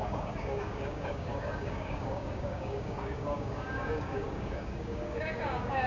"Terrace at night with student’s voices and barking Lucy in the time of COVID19" Soundscape
Chapter CLXXVIII of Ascolto il tuo cuore, città. I listen to your heart, city
Friday July 16th 2021. Fixed position on an internal terrace at San Salvario district Turin, About than one year and four months after emergency disposition due to the epidemic of COVID19.
Start at 11:22 p.m. end at 9:24 p.m. duration of recording 13'36'', sunset time at 09:20.